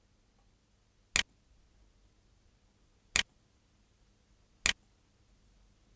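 Three sharp computer mouse clicks, spaced about one and a half to two seconds apart, with only faint room tone between them.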